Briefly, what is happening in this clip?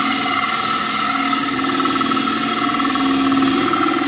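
Wood lathe running with a bowl gouge cutting inside a spinning walnut bowl: a steady motor whine under the rough scraping of the cut.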